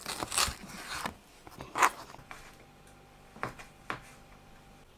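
Kitchen knife slicing through a slab of pork fat on a plastic cutting board: scratchy cutting noise in the first second or so, then a sharp knock of the blade on the board about two seconds in and two lighter taps later.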